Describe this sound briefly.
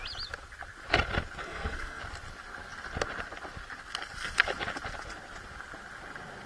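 Enduro dirt bike's engine running on a rough downhill trail, heard close from the rider's camera, with scattered knocks and rattles from the bike over rocks.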